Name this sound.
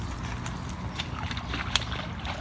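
footsteps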